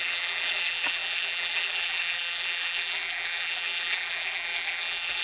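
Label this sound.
tattoo machine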